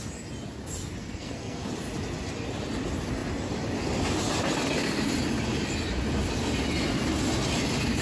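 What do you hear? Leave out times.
Double-stack intermodal freight cars rolling past at close range: a steady rumble of steel wheels on rail with scattered clacks over the rail joints.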